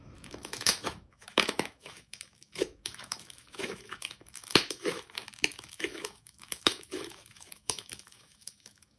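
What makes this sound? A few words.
slime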